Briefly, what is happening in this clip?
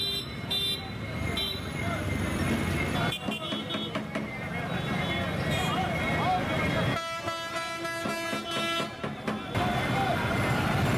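Busy bus-stand street noise: several vehicle horns honking again and again, some as long held blasts, over running engines and the chatter of a crowd.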